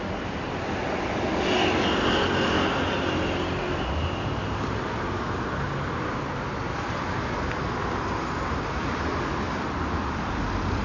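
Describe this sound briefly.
Road traffic.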